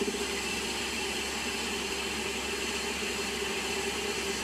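Warco lathe running with the tool taking a facing cut across a metal pulley face. A fast, regular knocking from the interrupted cut over the old bolt hole dies away in the first half second, leaving a steady cutting and running hum.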